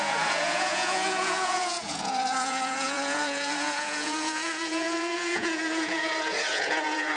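Dallara Fiat single-seater racing car's engine running at high revs, with a short break in the note about two seconds in and another a little over five seconds in, the pitch rising slowly between them.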